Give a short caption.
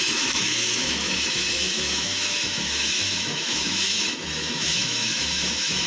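Countertop blender switched on and running, blending fruit, frozen blueberries, frozen spinach and water into a smoothie.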